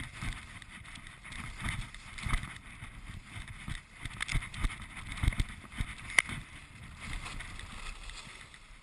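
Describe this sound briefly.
Skis sliding and scraping over snow on a descent, with wind rushing across the camera microphone.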